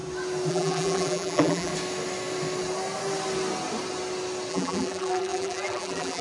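A motor running steadily with one constant whining tone, with a couple of brief knocks about one and a half and five seconds in.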